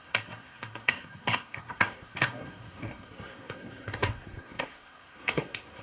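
A metal utensil clinking and knocking irregularly against a metal cooking pot, a dozen or so sharp clinks, some ringing briefly.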